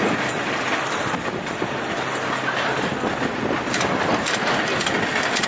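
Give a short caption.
Motor vehicle engine noise under a steady wash of paddock noise.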